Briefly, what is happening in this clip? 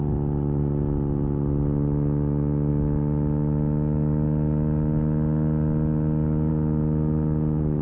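Motorcycle engine running at cruising speed while riding, a steady drone.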